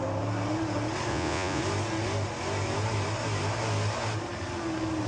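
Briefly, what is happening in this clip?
Dirt late model's GM 604 crate small-block V8 at full race pace, heard from inside the cockpit.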